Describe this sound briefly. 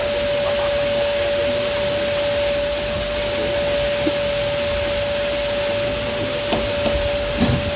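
Vacuum cleaner running steadily with a constant whine, used inside a car to clean the seats and floor.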